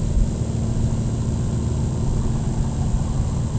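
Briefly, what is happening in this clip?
Distant tow plane's propeller engine droning steadily as it climbs out towing a glider, under a low rumble of wind on the microphone.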